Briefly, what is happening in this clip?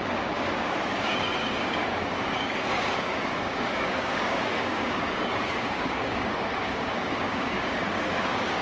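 Empty freight hopper wagons rolling past at close range: a steady noise of wheels running on the rails.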